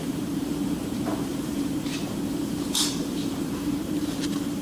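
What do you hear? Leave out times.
Steady, low fan hum in the room, with a few light clicks and knocks as a plastic drafting triangle is shifted and set down on paper.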